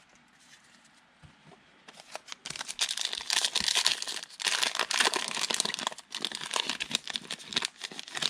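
Crinkling and tearing of a plastic trading-card pack wrapper, a dense crackle of many quick crinkles that starts about two and a half seconds in and grows louder.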